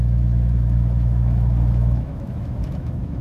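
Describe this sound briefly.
1982 Ford F-150 engine and drivetrain droning steadily inside the cab while driving along a snow-covered road.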